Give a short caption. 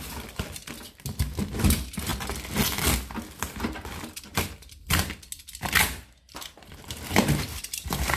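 A cardboard shipping box wrapped in packing tape being slit with a box cutter and torn open by hand: a steady run of crinkling, scraping and tearing of cardboard and tape, with sharp rips here and there.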